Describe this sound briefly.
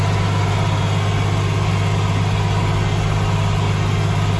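John Deere loader tractor's engine running steadily while pulling a trailer stacked with round bales, heard from inside the cab as a loud, even low hum.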